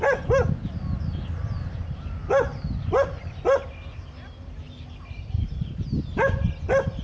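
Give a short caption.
Feral puppies barking in short, high-pitched yaps, coming in bursts of two to six barks with pauses between.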